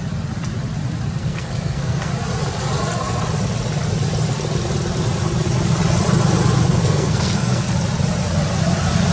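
A motor vehicle's engine running steadily, a low continuous hum that swells a little in the second half.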